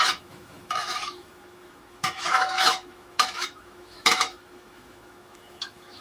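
Steel ladle scraping around the inside of a bowl in about five short scrapes, the last and loudest ones a second or less apart, with a faint tick near the end, as leftover frying oil is scraped out into a cooking pot.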